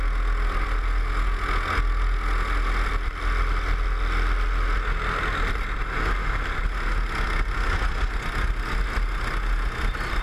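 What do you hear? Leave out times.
Go-kart engine running at speed on a lap, its pitch rising and falling with the throttle through the corners, over a heavy steady low rumble on the kart-mounted camera.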